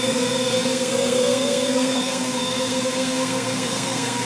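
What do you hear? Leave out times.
Custom-frame quadcopter's four electric motors and propellers buzzing in flight, a steady multi-pitched whine that wavers a little and swells now and then as the throttle changes.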